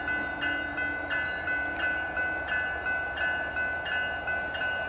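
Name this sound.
crossing bell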